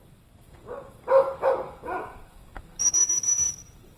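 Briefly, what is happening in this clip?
A dog barking in repeated bouts of several quick barks.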